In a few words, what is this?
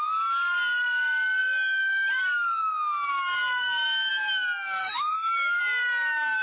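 siren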